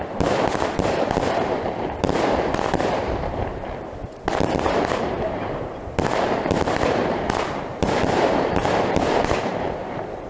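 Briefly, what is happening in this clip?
Weco Reno consumer firework battery (cake) firing shot after shot.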